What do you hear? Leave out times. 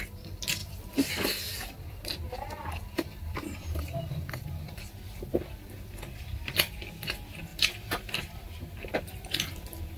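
A person eating rice and curry with his hand.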